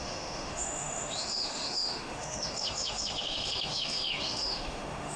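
Songbirds singing in woodland: repeated high, downslurred notes, then a fast trill of rapid notes about two and a half seconds in, over a soft steady hiss.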